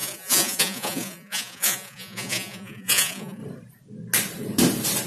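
Whiteboard markers being handled: about six short, sharp clicks and taps spread over several seconds, the loudest near the end as the marker goes to the board.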